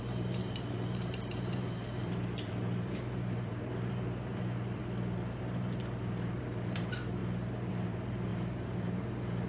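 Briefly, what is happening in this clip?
Steady low mechanical hum from the rolled-ice-cream cold plate's refrigeration unit, with a few light clicks of metal scrapers against the pan and cup.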